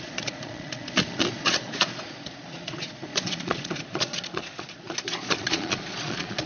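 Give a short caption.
Rapid, irregular clicking and clattering of parts being handled at a factory workbench, over a low steady machine hum.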